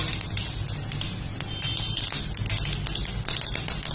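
Cumin seeds crackling and sputtering in hot oil in a nonstick frying pan, a spattering of sharp little pops that come faster from about halfway through as the seeds heat up.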